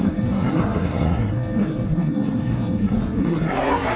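Off-road vehicle engines revving up and down over and over, with crowd chatter behind. Near the end the sound cuts abruptly to a general hubbub of voices.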